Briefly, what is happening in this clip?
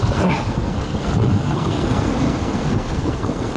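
Wind buffeting the microphone over the wash of surf breaking against the rocks below.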